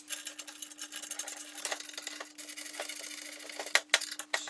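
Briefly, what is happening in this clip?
Dense, irregular small metal clicks and clinks of wrenches, nuts and bolts as 7/16 nuts are fitted to an aluminum angle bracket on a transmission brace.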